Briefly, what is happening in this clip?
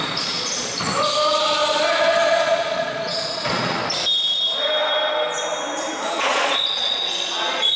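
Basketball play on a hardwood court in a large echoing hall: sneakers squeak sharply and often, the ball bounces, and players' voices call out.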